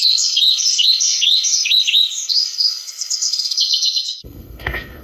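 Birdsong: a string of quick, high, downward-sweeping chirps, turning into a fast trill of repeated notes about three seconds in.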